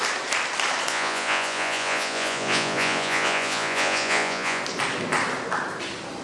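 Audience applauding, a dense patter of clapping that thins out about five and a half seconds in.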